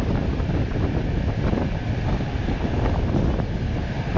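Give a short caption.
Passenger train carriages running along the track, a steady low rumble with a few faint knocks. Wind buffets a microphone held out of the carriage window.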